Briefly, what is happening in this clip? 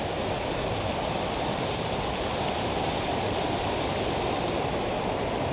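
Mountain stream rushing over rocks and small cascades: a steady whitewater rush.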